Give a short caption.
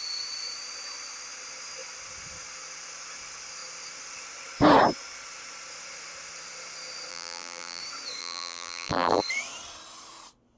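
Cordless drill boring a hole into a wooden 4x4 block with a Forstner bit.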